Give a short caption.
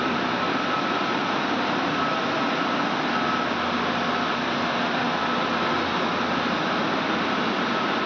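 Steady roar of a steam boiler's forced-draught burner running, a Weishaupt Monarch, with a high whine and a lower hum held over the rush.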